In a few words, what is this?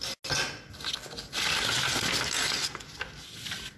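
paper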